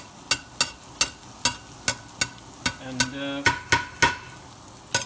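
Metal spatula knocking and scraping against a cast iron skillet, a sharp clack with a short ring roughly three times a second, pausing near the end, as minced garlic is stirred in hot olive oil. Faint sizzling of the oil runs underneath.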